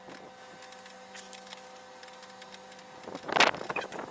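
Handling noise from gloved hands working a tube of black RTV silicone and an engine part: a few faint clicks, then a short, loud rustling scrape about three and a half seconds in and a briefer one just before the end, over a steady hum.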